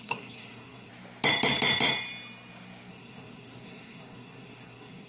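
Metal beaters of a hand mixer knocking against a stainless steel mixing bowl: a quick run of three or four clinks about one and a half seconds in, each ringing briefly, with a faint tap near the end.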